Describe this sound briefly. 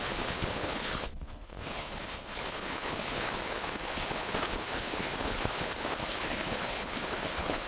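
Heavy rain falling on a gravel and asphalt driveway: a steady hiss, with a few louder, uneven stretches.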